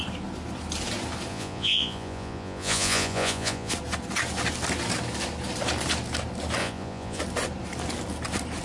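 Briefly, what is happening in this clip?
Scattered light clicks and taps.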